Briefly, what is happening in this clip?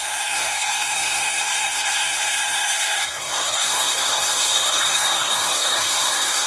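Cordless drill boring a hole through a thin wooden dowel.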